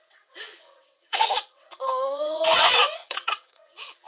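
Baby laughing in short bursts, with one longer, louder laugh about two to three seconds in.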